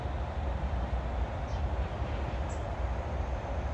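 Steady low rumble and hiss of wind buffeting the microphone.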